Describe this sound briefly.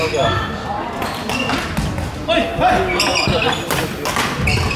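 Badminton play echoing in a large gym hall: repeated sharp racket hits on a shuttlecock and footfalls on the wooden court, over a steady background of many voices.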